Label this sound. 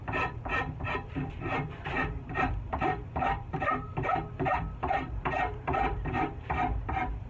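file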